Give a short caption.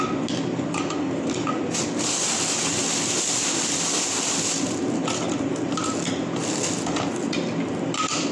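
Plastic bags rustling and crinkling in repeated spells as seafood and vegetables are handled and packed into them, over a steady background hum.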